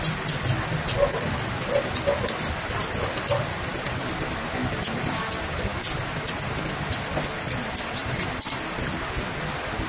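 Close-miked eating sounds: wet mouth clicks and lip smacks from chewing, irregular, a few a second, with one louder sharp click near the end.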